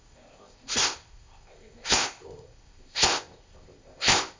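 Tokyo Marui MP5 airsoft gun firing single shots, four sharp cracks about a second apart, with the BBs punching into a cardboard box.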